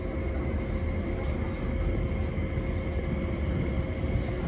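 Interior running noise of a Keio 5000 series electric train in motion: a steady low rumble of wheels on the track with a faint steady whine.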